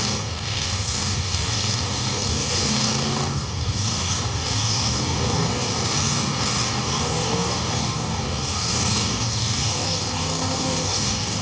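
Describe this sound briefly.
Several demolition derby cars' engines running at once, loud and continuous, their pitch rising and falling as the drivers rev them.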